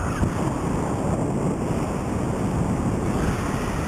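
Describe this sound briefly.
Steady wind rushing over the microphone in flight under a powered paraglider wing.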